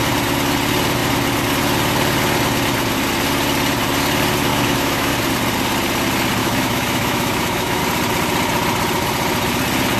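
Small single-cylinder four-stroke lawn mower engine running steadily, its crankcase filled with car wax instead of motor oil.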